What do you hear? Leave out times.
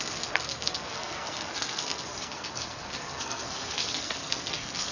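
Water spraying from a hose-fed Unger brush head on an extension pole onto a fabric awning, a steady hiss with frequent short splashes and patters as the water rinses the cleaner off the awning.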